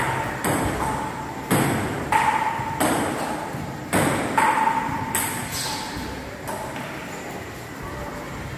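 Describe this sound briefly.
Table tennis ball struck back and forth in a rally.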